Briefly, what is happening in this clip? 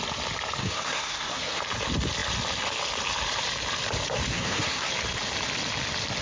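Chicken pieces frying in hot oil in a metal cauldron over a wood fire.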